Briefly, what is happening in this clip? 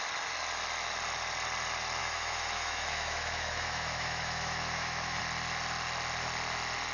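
Milwaukee Fuel Hackzall one-handed reciprocating saw cutting through 1½-inch ABS drain pipe.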